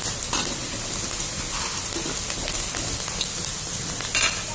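Sliced red onion and garlic sizzling in hot oil in a wok, frying until they brown, with a metal spatula scraping across the pan as they are stirred; the loudest scrape comes near the end.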